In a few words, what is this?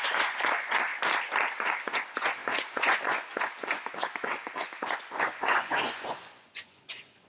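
applause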